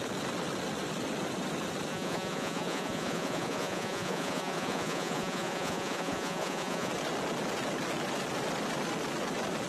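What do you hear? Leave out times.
Turbo diesel motorcycle engine running under load as the bike picks up speed.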